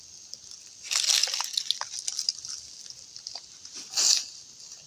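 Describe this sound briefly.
Irregular crunching and rustling of footsteps through dry brush, with a thin steady high tone behind it.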